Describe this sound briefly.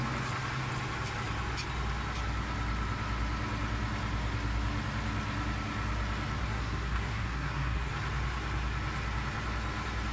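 Tractor engine running steadily, heard from inside the cab.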